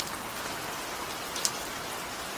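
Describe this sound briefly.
Steady rain sound: an even hiss with scattered light ticks of drops.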